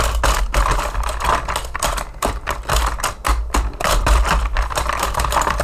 Sound effects > Objects / House appliances
TOYMisc-Blue Snowball Microphone, CU Rock Em' Sock Em' Robots, Being Played Nicholas Judy TDC
Rock Em' Sock Em' Robots being played.
Blue-brand, Blue-Snowball, foley, play, rock-em-sock-em-robots, toy